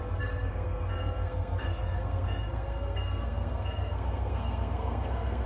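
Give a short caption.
SunRail commuter train's diesel engine running loud and low, its note slowly rising as it works harder.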